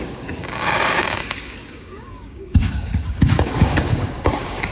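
Fireworks going off: a sharp bang just after the start, then after a lull a rapid string of about five bangs from about three seconds in.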